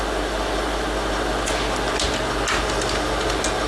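Slide projector's fan running with a steady low hum, and four sharp clicks in the second half as the slide changes.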